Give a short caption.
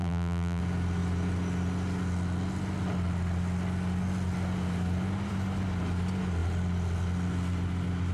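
CAT hydraulic excavator's diesel engine running steadily under working load while it digs mud, its low drone shifting slightly in pitch a few times.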